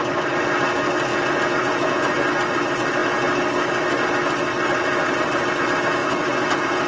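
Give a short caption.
Metal lathe running in back gear, a steady mechanical whir with a constant gear whine, while a single-point tool cuts 13-threads-per-inch threads on a shaft.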